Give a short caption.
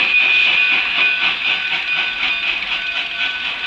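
Cumbres & Toltec K-36 2-8-2 narrow-gauge steam locomotive No. 489 departing with its passenger train: steam hissing, a rapid clatter of the train rolling by, and a steady high squeal throughout.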